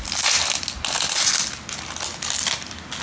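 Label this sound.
pack wrapper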